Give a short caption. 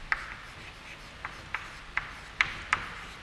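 Chalk writing on a chalkboard: about a dozen sharp, irregular taps as block capital letters are chalked on, with faint scraping between them.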